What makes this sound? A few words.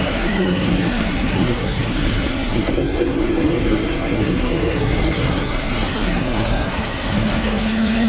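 motorcycle engine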